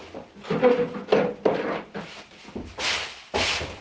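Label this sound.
hand tool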